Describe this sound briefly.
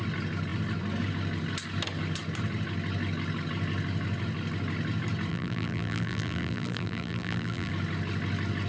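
Ski boat's inboard engine idling steadily out of the water on its trailer.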